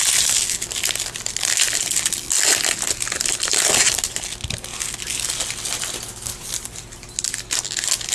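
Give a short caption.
Foil wrappers of Bowman Chrome baseball card packs crinkling as they are torn open and handled. The crinkling comes in irregular bursts, with scattered sharp clicks as the cards are flicked through by hand.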